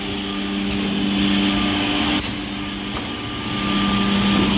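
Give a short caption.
Automatic edge banding machine running, a steady hum and whine from its trimming and cutting motors.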